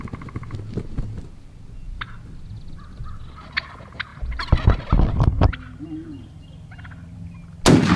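Wild turkey toms gobbling and scuffling as they attack a downed turkey, with a cluster of loud thumps about five seconds in. Near the end a single loud gunshot cracks out, the loudest sound here.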